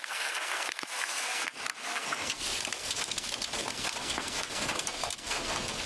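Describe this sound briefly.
Heavy rain mixed with hail pelting down without a break, with many sharp ticks and clicks of hailstones striking hard surfaces.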